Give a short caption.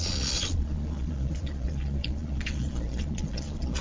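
Plastic utensils scraping and clicking against styrofoam food containers.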